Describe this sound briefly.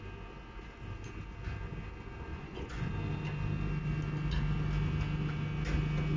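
Hand deburring of a machined aluminium part.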